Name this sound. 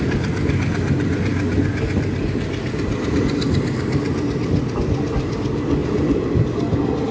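train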